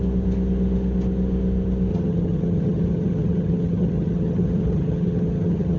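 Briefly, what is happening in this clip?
A fishing boat's engine running steadily while under way at about 8 knots, heard inside the wheelhouse as a constant, even-pitched drone.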